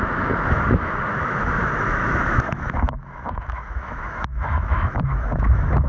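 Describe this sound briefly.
Steady rushing roar of a waterfall, with wind buffeting the microphone and a few knocks from handling.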